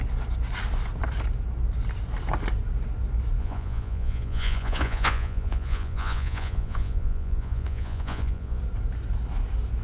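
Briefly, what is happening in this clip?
Paper book pages being handled and turned by hand: repeated rustling and crinkling, with a few longer swishes as pages turn over, above a steady low hum.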